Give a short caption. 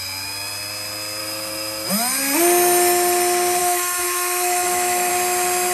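Hercules 12V compact cordless screwdriver running with no load.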